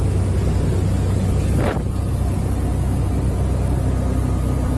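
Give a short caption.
Engine and propeller of a high-wing light passenger aircraft droning steadily, heard from inside the cabin.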